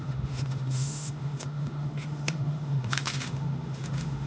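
Trading cards being slid into plastic card sleeves: short soft swishes and light ticks of card against plastic, a longer hiss about a second in and a cluster of ticks near three seconds, over a steady low hum.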